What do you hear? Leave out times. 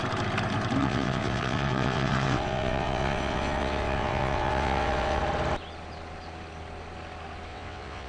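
Yamaha 15-horsepower two-stroke outboard motor running as it drives a small boat across the water.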